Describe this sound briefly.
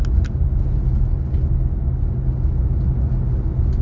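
Steady low road and engine rumble of a moving car, heard from inside the cabin.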